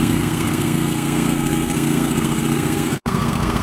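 Small petrol engine of a portable hydraulic rescue-tool power pack running steadily. It drops out for an instant about three seconds in, then carries on.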